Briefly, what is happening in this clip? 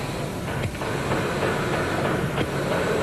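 Steady background hum and hiss with a couple of faint, brief clicks.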